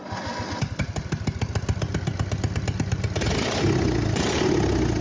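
Small garden-tractor engine running with a fast, uneven popping exhaust beat. It revs up about three and a half seconds in and eases back near the end.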